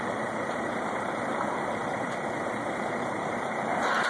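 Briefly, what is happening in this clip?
A car-carrier truck's diesel engine idling steadily.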